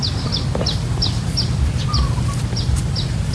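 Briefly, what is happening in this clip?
Birds calling.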